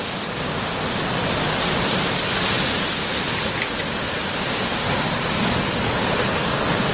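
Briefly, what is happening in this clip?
Sea surf washing over shoreline rocks: a steady rushing noise without distinct single crashes.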